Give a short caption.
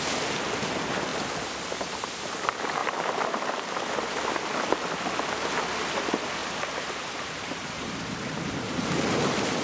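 Small waves breaking on a beach of smooth round pebbles and washing up over the stones and back.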